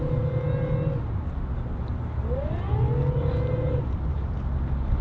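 Twin outboard motors running under throttle as a center-console boat is power-loaded onto its trailer, a steady low rumble with prop wash churning. A whining tone over it fades about a second in, then rises in pitch about two and a half seconds in and holds until near four seconds.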